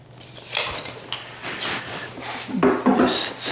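Workbench handling noises: a light click about half a second in as a pencil is set down, soft rustling, then a louder wooden knock and scrape near the end as a wooden bench hook is picked up.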